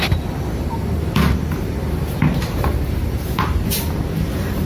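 A few short, sharp taps and knocks, about a second apart, the first the loudest: a small ball struck and bouncing on a concrete floor as a kitten bats at it.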